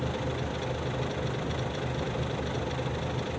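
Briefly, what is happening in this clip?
Nissan Diesel city bus's diesel engine idling steadily, heard from the floor inside the cabin.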